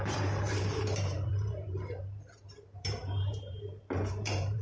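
Steel spoon stirring a thick milk pudding in a stainless steel saucepan, clinking and scraping against the pan in scattered taps, with a brief lull about halfway through. A faint low hum runs underneath.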